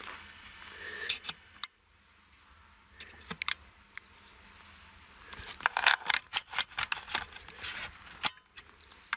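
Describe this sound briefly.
Sugar beets knocking and clattering irregularly as the ROPA Maus 5 cleaner-loader takes them from the clamp and conveys them into a truck, over the machine's low steady running.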